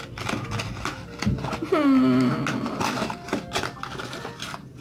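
Small cardboard blind box being torn open by hand: a run of sharp clicks, snaps and crackles of card and paper. A brief hummed vocal sound about two seconds in.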